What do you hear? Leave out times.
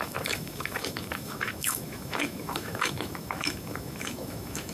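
Close-miked eating sounds: chewing mouthfuls of chocolate cake, with many sharp, wet mouth clicks and smacks.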